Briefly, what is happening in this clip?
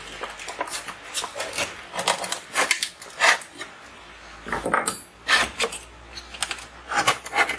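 Old wooden partition boards inside a wooden suitcase being pried loose with a flat bar: irregular scraping, cracking and knocking of dry wood.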